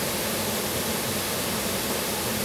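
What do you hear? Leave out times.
Water pouring over a concrete spillway into churning whitewater below: a loud, steady rushing noise with no breaks or changes.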